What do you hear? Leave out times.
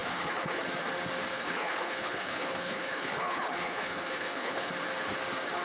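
Spindle of a 3040T desktop CNC router running steadily at 10,000 rpm while a 90° engraving bit cuts a vector pattern into an aluminium panel: a steady whine with a scratchy cutting noise that swells and fades several times as the bit moves between strokes.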